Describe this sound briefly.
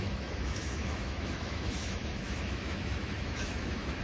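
Freight train cars (tank cars, covered hoppers and gondolas) rolling past at close range: a steady rumble with the clickety-clack of steel wheels over the rail joints.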